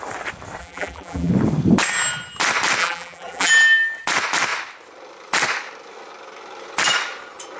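Pistol-caliber carbine firing an irregular string of about ten shots, some close together and some a second or more apart, with struck steel targets clanging.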